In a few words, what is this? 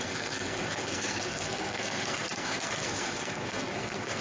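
packaging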